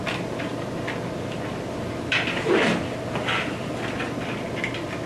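Kato N scale train cars being set on the track and coupled by hand: light plastic clicks and taps, with two louder clacks about halfway through.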